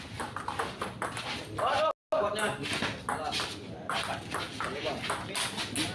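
Table tennis rally: a celluloid ball clicking sharply off paddles and table in quick succession, with voices shouting around two seconds in.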